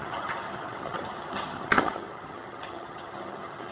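Objects handled at a table: light rustles and small clicks over steady room hiss, with one sharp knock about two seconds in, the loudest sound.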